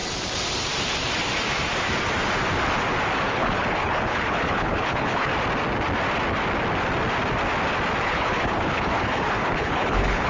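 Wind rushing over a phone's microphone, with road noise from a vehicle travelling at speed: a steady loud hiss, with heavier low buffeting near the end.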